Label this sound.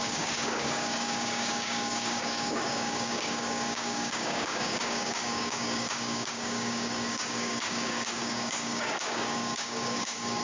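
knife chopping bone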